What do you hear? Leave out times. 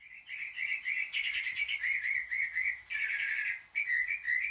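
A small bird chirping.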